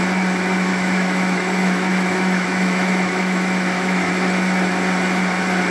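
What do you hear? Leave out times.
Electric mixer grinder running steadily at full speed, its stainless-steel jar blending milk, ice cream and strawberries into a milkshake.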